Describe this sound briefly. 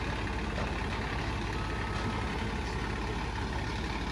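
A fire truck's diesel engine running close by: a steady low rumble with an even, rapid firing pulse.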